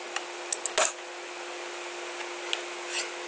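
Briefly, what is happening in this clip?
Sharp clicks of a computer keyboard and mouse.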